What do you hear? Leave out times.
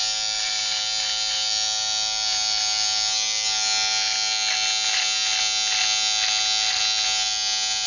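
Electric beard trimmer running steadily.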